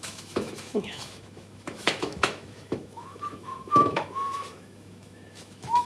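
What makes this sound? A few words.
whistling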